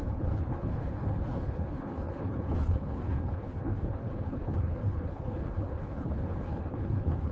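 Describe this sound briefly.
Road and tyre noise inside the cabin of a Chrysler Pacifica minivan driving along a city road: a steady low rumble with a faint steady hum.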